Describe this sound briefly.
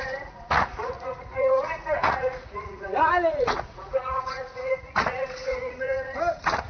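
A male voice chanting a Shia mourning lament (latmiya).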